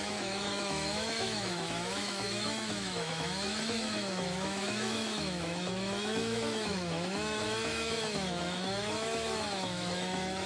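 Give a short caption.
Chainsaw cutting blocks out of river ice.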